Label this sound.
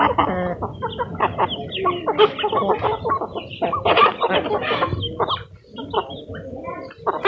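chicken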